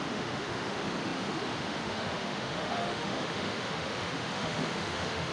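Fast-flowing mountain river rushing steadily over rapids.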